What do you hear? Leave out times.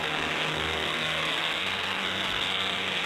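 OS FS-120 Surpass pumped four-stroke glow engine of a large RC model warplane, turning a 16x6 propeller at flight throttle, heard close up from a camera on the airframe. It runs loud and continuous under a heavy hiss.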